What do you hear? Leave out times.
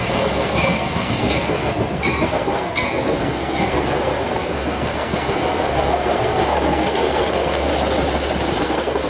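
Metra commuter train of stainless-steel bilevel cars passing close at speed: a continuous rail rumble with a steady run of wheel clicks.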